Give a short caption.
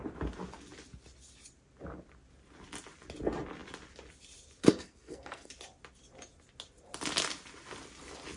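Baked, dyed gym chalk being crushed and crumbled: flaky and crunchy, an irregular run of crunches, with a few sharper, louder cracks among them.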